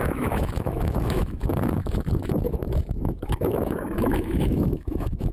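Water churning and bubbling around a waterproof camera held underwater: a loud muffled rumble with many small knocks and bubble pops, becoming more broken up near the end.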